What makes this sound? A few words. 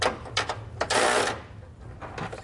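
cordless ratchet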